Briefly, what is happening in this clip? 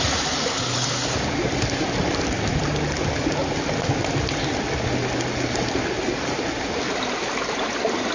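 Steady rush of running creek water.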